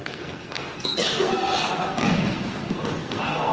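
A basketball game on a hardwood gym floor: a few sharp ball bounces and footfalls as play moves up the court, with players' voices calling out in the middle of it.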